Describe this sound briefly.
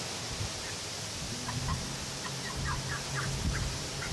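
Backyard hens clucking softly in short bursts.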